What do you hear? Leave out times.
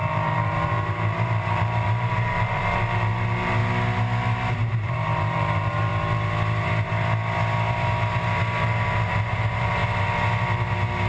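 Alfa Romeo 156 GTA race car's engine heard from inside the cockpit, running hard under acceleration. Its pitch climbs through the gears.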